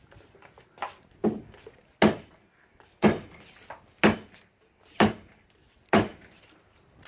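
Hammer knocking at the foot of a porch post: a run of seven sharp, loud blows about a second apart, the first two lighter.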